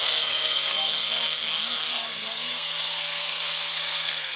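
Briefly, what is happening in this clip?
Angle grinder on steel.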